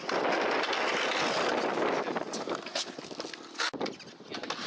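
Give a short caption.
Skateboard wheels rolling on concrete with repeated sharp clacks and slaps of the board popping and landing, among people's voices.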